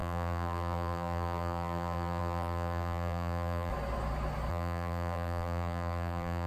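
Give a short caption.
John Deere 6430 tractor's diesel engine running steadily under load while pulling a reversible plough, heard from on the tractor.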